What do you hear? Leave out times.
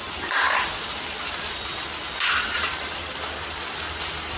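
Sago pearls, potatoes and peanuts sizzling as they fry in a nonstick kadai, with a steady hiss.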